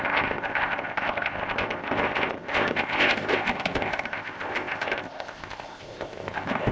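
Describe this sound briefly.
Lions feeding on a carcass: a dense, crackling run of wet tearing and chewing sounds.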